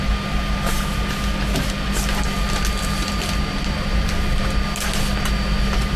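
Scattered light clicks and taps of tweezers and small plastic kit parts being handled, over a steady background hum.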